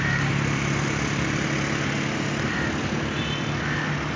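Steady low engine hum, a motor running at a constant speed.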